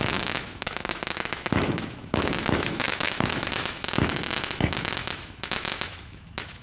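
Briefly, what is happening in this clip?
Black Cat Southwest Fiesta firework cake firing: a dense, continuous run of cracks and pops from its shots.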